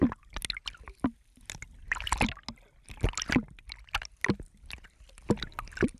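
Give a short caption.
Underwater sound picked up by a camera below the surface: water gurgling, with many irregular sharp clicks and knocks.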